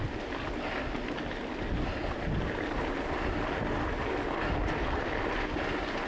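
Bicycle tyres rolling fast over a gravel forest road, crunching steadily with many small clicks and rattles, while wind gusts buffet the action-camera microphone.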